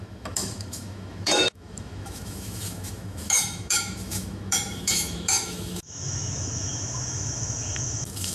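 A few clicks and a loud metal clank, then about six ringing clinks of a steel spatula against a stainless steel frying pan. A steady high hiss follows, and near the end oil starts to sizzle as it is poured into the hot pan.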